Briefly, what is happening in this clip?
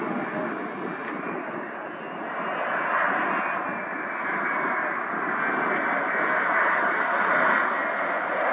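A Boeing 767-200 airliner's twin jet engines during the landing rollout just after touchdown.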